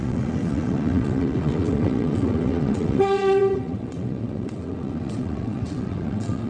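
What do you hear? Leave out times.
PNR diesel-electric locomotive 921 running past close by, its diesel engine rumbling steadily and its wheels clicking over the rail joints.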